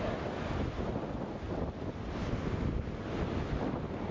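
Ocean surf breaking and washing up a pebbly beach, a steady rushing noise, with wind buffeting the microphone.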